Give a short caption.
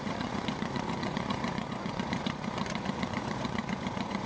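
Riding lawn mower engines idling steadily with short straight exhaust stacks, a loud, even running sound.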